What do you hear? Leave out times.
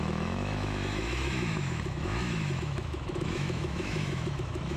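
Dirt bike engines running and revving up and down, their pitch rising and falling continually, under load on a steep, loose, rocky climb.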